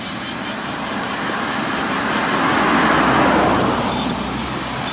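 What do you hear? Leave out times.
Two cars passing on the road alongside, each rising to a peak and fading away.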